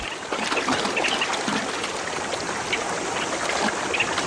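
River water splashing and lapping, stirred by a newborn hippopotamus calf swimming beside its mother. The sound is a steady wash with small splashes throughout.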